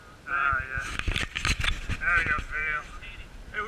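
Sled dogs yelping and whining in high, wavering cries, with a few sharp knocks about a second in as the camera is moved.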